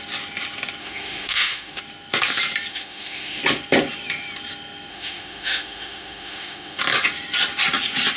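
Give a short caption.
Plastic snap-fit clips on a BMW GM5 body control module's housing being prised and worked loose: scraping of plastic with scattered sharp clicks as the stiff clips give.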